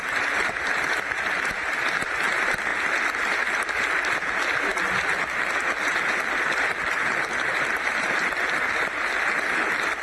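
A large crowd applauding steadily, many hands clapping together without a break.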